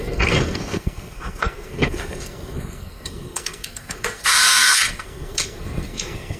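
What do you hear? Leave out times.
Small cordless electric screwdriver driving screws in six short whirring bursts.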